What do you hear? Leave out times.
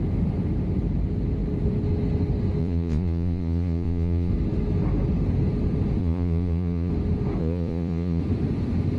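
Steady cabin noise inside an Airbus A320 on approach to land: a low, even roar of the jet engines and airflow, with a steady mid-pitched hum running through it.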